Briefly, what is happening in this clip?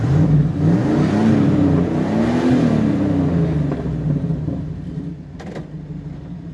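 Vehicle engine running while driving through soft beach sand, heard from inside the cab.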